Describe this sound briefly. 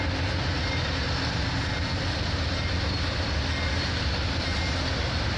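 Amtrak GE Genesis diesel-electric locomotives of the California Zephyr running, a loud, steady engine sound.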